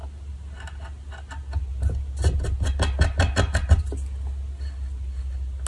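Hobby knife blade scoring and cutting through old veneer in short scratchy strokes, with a rapid run of sharp clicks about two seconds in that lasts a second and a half. A steady low hum runs underneath.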